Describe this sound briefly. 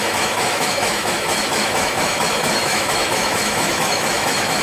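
Milling machine running.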